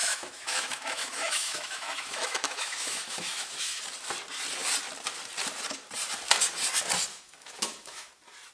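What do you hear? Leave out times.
Packing materials being handled in a cardboard box: polystyrene foam blocks rubbing against cardboard and plastic wrapping rustling, in a dense stretch of rustling that thins out to scattered handling noises.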